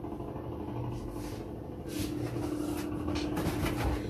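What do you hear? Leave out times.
Cardboard box and moulded pulp packaging being handled while cables are lifted out: rustling with a scatter of light knocks and clicks, over a low steady hum.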